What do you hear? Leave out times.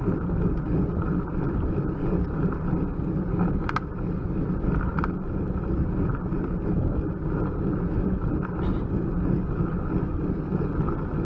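Steady wind and road rumble picked up by a bicycle-mounted camera's microphone as a road bike climbs slowly, with a few scattered sharp clicks.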